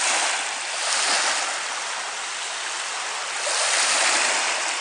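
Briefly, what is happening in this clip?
Small waves washing onto a sandy beach.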